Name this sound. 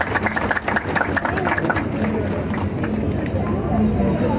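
crowd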